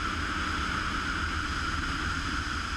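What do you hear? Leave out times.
Steady, loud rush of air over a GoPro camera's microphone during wingsuit flight, an unbroken wind roar with no change in pitch or strength.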